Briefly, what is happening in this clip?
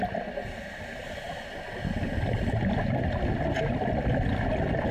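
Scuba regulator heard underwater: air rushing and gurgling out as bubbles in long bursts, as the purge button is pressed to clear the regulator.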